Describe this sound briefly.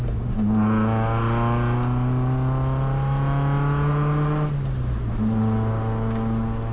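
Toyota 4A-GE 20-valve 1.6-litre naturally aspirated inline-four in an AE101 Corolla, heard from inside the cabin under hard acceleration.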